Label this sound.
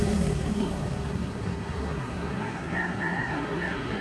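road traffic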